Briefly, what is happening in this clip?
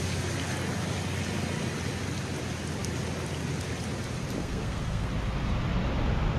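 Traffic on a rain-wet city street.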